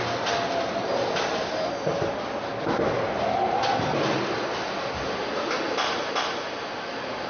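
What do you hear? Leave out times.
Car assembly-hall ambience: a steady machinery hum with scattered clanks and knocks of tools and parts.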